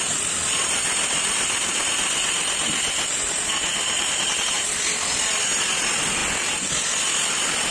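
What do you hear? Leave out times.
Handheld electric tile cutter with a diamond disc running steadily as it cuts a curved line through a ceramic floor tile: a high whine over a grinding hiss, wavering slightly a few times as the blade's load changes.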